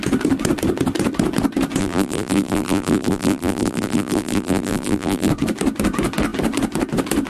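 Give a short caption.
Fuzzy squishy ball shaken very fast, giving a dense, even run of rapid swishing strokes.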